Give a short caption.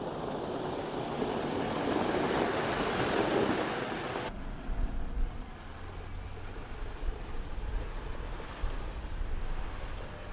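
Mercedes-Benz Unimog truck driving on a gravel track, a rush of engine and tyre noise that builds up.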